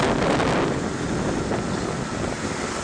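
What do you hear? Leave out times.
Wind buffeting the microphone of a moving moped.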